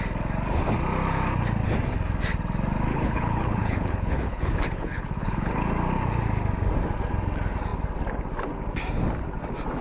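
Hero Splendor 100cc single-cylinder motorcycle engine running under a rider and pillion on a rough, rocky downhill track, with a low pulsing rumble that swells a couple of times and a few short knocks from the bike over stones.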